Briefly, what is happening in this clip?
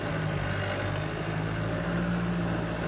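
Land Rover engine heard from inside the cab, driven hard off-road, its pitch rising and falling over and over as the throttle is worked.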